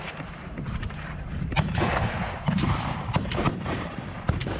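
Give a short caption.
Gunshots from an AR-15-style rifle fired one at a time, mixed with other rifles along the firing line: a string of irregularly spaced sharp cracks, some close and loud, others fainter.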